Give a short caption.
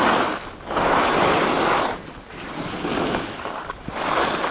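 Skis turning down a snowy piste.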